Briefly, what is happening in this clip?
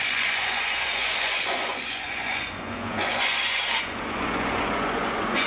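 Class 43 HST diesel train running into the station over curved track, its wheels squealing on the curves. The coaches clatter past over the rail joints.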